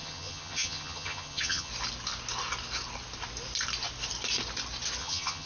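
Scattered sharp crackles and clicks close to the microphone: a small plastic cup of ranch dressing squeezed out over a pizza slice, with mouth sounds between bites. The loudest clicks come about half a second in and again about four seconds in.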